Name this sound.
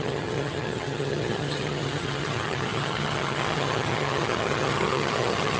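car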